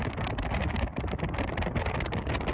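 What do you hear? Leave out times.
Steady rumble of a vehicle in motion, with wind buffeting the microphone and a faint steady whine above it.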